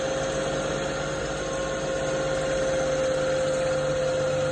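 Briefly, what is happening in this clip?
Generator's carburetted gasoline engine running at a constant speed, with a steady high hum over the engine noise.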